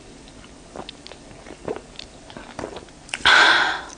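Gulps of Coca-Cola from a can, with a soft swallowing click about once a second, then a loud breathy exhale about three and a half seconds in.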